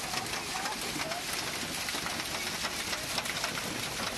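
Hail and heavy rain pelting down onto pavement and cars: a dense, steady hiss packed with small ticks of stones striking.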